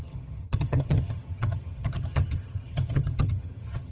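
Typing on a computer keyboard: an irregular run of quick key clicks, starting just under a second in, as a terminal command is entered.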